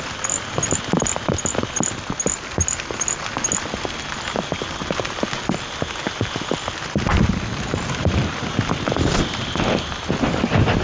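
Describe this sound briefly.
Rain falling on palmetto leaves and the camera, with scattered drops ticking irregularly.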